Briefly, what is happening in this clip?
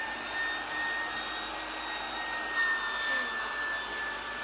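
Electric air pump running steadily, blowing air into an inflatable pool, with a constant high-pitched whine over the rush of air.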